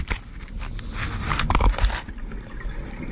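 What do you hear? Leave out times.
Underwater camera recording of scuba breathing: a few bursts of exhaled regulator bubbles hissing over a steady low rumble of water and handling noise, with some sharp knocks on the camera housing.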